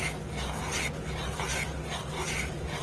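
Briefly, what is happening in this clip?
A spoon stirring orange sauce in a saucepan on a gas burner: repeated quick scrapes and light clicks against the pan, with a couple of short lulls. The sauce is orange juice thickened with cornstarch, being heated and stirred until it thickens. A steady low hum runs underneath.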